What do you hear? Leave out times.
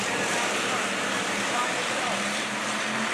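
A field of dirt-track hobby stock race cars running at racing speed: a loud, continuous engine sound whose pitch rises and falls as the cars pass and lift off and accelerate through the turns.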